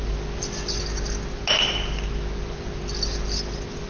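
Sugar being scooped from a glass jar with a small spoon and tipped into a stainless steel mixing bowl: faint scraping and rustling, with one sharp clink that rings briefly about one and a half seconds in.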